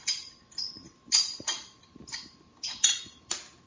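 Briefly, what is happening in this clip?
Lug nuts being unscrewed by hand from a car's wheel studs.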